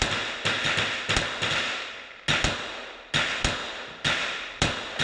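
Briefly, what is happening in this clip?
.22-calibre H&K MP5 fired semi-automatically down an enclosed indoor range, each shot echoing.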